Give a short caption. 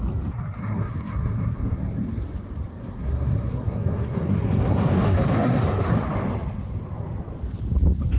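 Electric off-road buggy driving on gravel, mostly tyre rumble and crunch with wind buffeting the microphone.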